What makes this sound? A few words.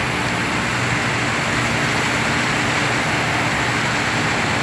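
ambient noise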